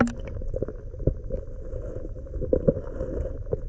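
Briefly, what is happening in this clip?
Water sloshing and gurgling around a camera held just at the surface in shallow seawater, heard partly underwater as a muffled rumble. It comes in irregular surges with the camera's movement.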